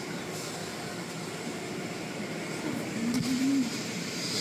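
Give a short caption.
Car wash machinery running with a steady rushing noise.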